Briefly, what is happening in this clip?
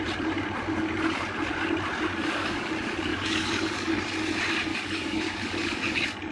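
Wood lathe running with abrasive paper held against a spinning areca-root vase: a steady rushing hiss of sanding over the lathe motor's hum.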